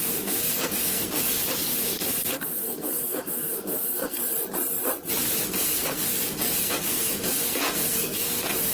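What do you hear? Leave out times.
Home inkjet printer printing a page.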